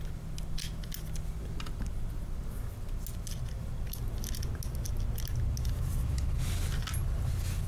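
Small metal padlock being handled and reassembled by hand: a dozen or so short, sharp metallic clicks at irregular intervals as the key works in the cylinder and the shackle is fitted into the body, over a steady low hum.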